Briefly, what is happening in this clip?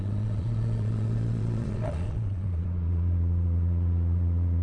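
Mitsubishi Lancer Evolution VIII's turbocharged 4G63T four-cylinder engine and road noise, heard inside the cabin while driving.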